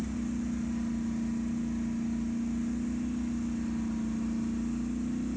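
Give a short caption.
Side-by-side UTV engine running steadily under way, heard from on board.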